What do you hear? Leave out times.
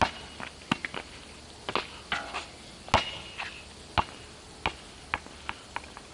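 Basketball bouncing on an asphalt court.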